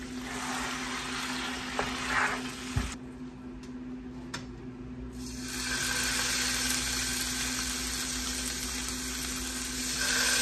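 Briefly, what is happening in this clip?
Short ribs and salmon fillets sizzling as they fry in oil in pans, the hiss swelling and fading as pieces are added and turned, with a few clinks of tongs and spatula. A steady low hum runs underneath.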